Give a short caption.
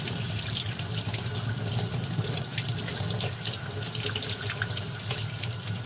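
Steady running water splashing.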